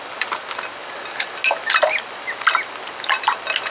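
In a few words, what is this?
duckling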